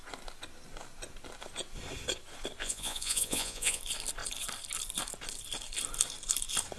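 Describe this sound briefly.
Biting into and chewing crispy Korean fried food (twigim), a dense run of crisp crunches.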